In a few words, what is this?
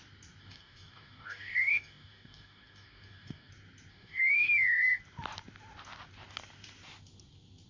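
whistling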